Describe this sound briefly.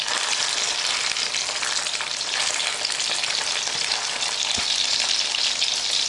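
German sausages sizzling in hot oil in a frying pan, with a few clicks as tongs turn them.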